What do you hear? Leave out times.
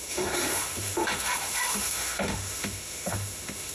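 A chapati frying in a pan with a faint sizzle, while a metal slotted spatula scrapes and taps against the pan as the flatbread is pressed and turned.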